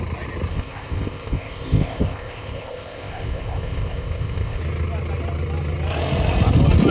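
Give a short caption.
Portable electric tyre inflator running steadily, pumping air into a trailer tyre through a hose on the valve, a steady low hum.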